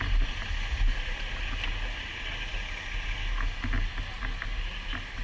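Uneven low rumble of wind and movement on a helmet-mounted camera as the wearer walks, over a steady hiss, with a few light clicks.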